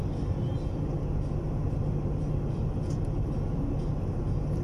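Steady low rumble heard on board a boat at sea: the boat's engine and wind on the microphone.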